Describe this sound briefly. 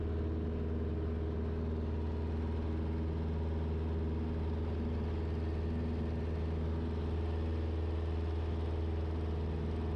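1946 Cessna 140's four-cylinder air-cooled engine and propeller at takeoff power, heard from inside the cockpit: a loud, steady drone through the takeoff roll and climb-out.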